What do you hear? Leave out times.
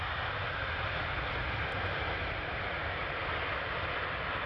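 Four Progress D-18T turbofans of an Antonov An-124-100 at takeoff power during the takeoff roll.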